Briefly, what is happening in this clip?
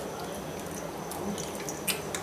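Bengal kitten eating wet cat food from a stainless steel dish: small wet chewing and lapping clicks, irregular throughout.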